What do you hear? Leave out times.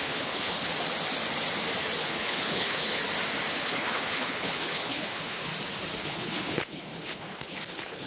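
Waterfall rushing, a steady hiss of falling water.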